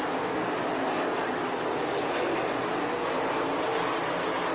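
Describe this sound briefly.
A field of 360 winged sprint cars racing, their 360 cubic-inch V8 engines making a loud, continuous blare whose pitch wavers up and down as the cars go around the track.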